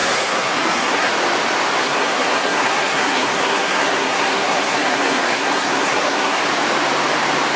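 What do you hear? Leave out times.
Electric trains in a large covered station: a steady rumbling noise of trains.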